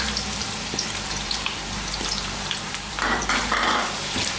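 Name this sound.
frying onions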